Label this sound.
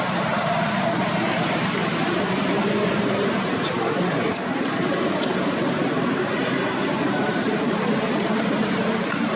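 ambience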